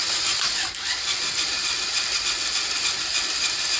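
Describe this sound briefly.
Lego Technic XL motor driving the plastic gears and axles of an RC pickup, its wheels spinning free in the air.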